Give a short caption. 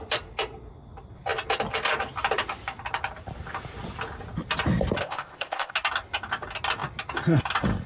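Irregular metallic clicks and clinks of an engine-mount bolt and mount being worked by hand to line them up on a small-block Chevy.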